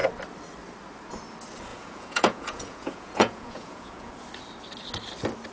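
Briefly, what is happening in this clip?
Loose metal parts of an HMV portable gramophone being handled: irregular clicks, clinks and knocks as chrome fittings and the soundbox are moved about on the turntable.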